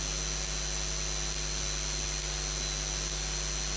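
Steady electrical mains hum on the briefing's microphone and PA feed, a low 50 Hz buzz with its overtones, under a thin, faint high whine.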